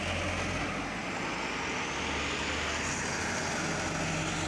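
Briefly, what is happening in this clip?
Small fuel tanker truck driving past at close range.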